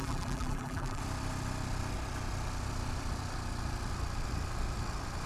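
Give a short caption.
Ducati Monster's L-twin engine running at steady revs under the rider, with rushing air noise over it.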